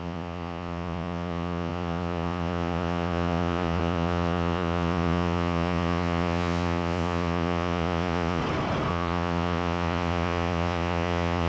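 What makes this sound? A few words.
truck engine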